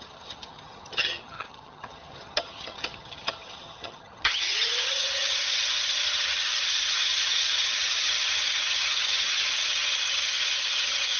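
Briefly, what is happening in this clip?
Light handling clicks.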